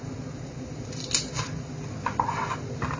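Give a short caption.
Chef's knife cutting broccoli florets on a cutting board: a handful of short, crisp cuts and blade taps spread out, with pauses between.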